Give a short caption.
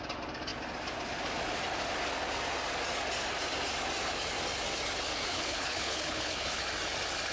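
Diesel locomotive engine running over rail noise.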